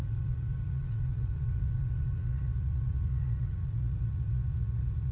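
2017 Ford Mustang's engine idling, a steady low hum heard from inside the cabin, with a faint steady whine above it.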